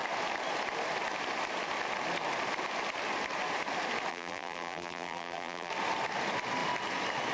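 Large arena crowd applauding steadily, a dense continuous clapping that holds at the same level throughout, for a show-jumping round that has just finished.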